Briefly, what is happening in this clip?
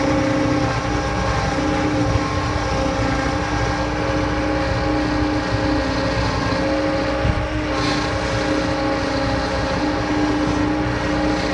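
John Deere 326E skid steer loader's diesel engine running with a steady, even hum throughout.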